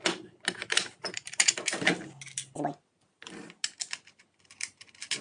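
Hard plastic parts of a router table's parallel fence clicking and knocking together as they are fitted by hand: an irregular run of sharp taps and clicks.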